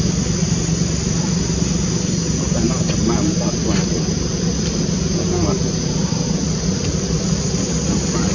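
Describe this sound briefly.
Steady, high-pitched insect drone, with a few faint ticks over it.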